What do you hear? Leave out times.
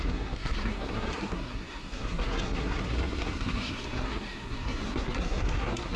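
Mountain bike descending a wet, muddy trail, heard from a mounted action camera: continuous rushing tyre and wind noise over a low rumble, with frequent clicks and rattles from the bike over roots and rough ground.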